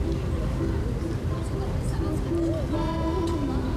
berlin, landwehrkanal, urbanhafen
saturday evening ambience at urbahnhafen, landwehrkanal, berlin
Berlin, Germany